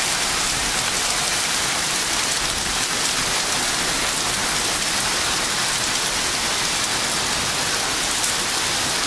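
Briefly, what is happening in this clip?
Heavy thunderstorm rain pouring down in a steady, unbroken hiss.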